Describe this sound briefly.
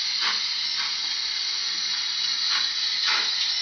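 Hornby GWR 28xx class 2-8-0 model locomotive's Zimo MX648R DCC sound decoder playing a steam locomotive sound through a small speaker in the tender.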